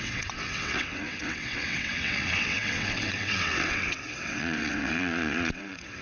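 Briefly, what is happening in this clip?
Honda CRF250R four-stroke single-cylinder motocross engine heard from on board the bike, revving up and down with the throttle and briefly dropping off a few times. A few sharp knocks stand out over the engine.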